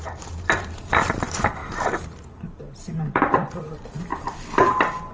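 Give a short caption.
Kitchen utensils and dishes knocking and clinking on a counter during food preparation, a string of separate sharp clicks.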